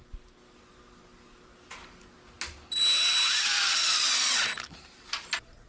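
Power drill running in one burst of just under two seconds, about three seconds in, driving a screw straight into the door's soft wood without a pilot hole. A few light clicks from handling the tool come before it.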